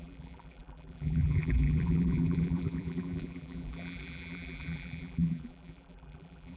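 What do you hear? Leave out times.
A scuba diver breathing through a regulator, heard underwater. There is a short hiss of inhalation.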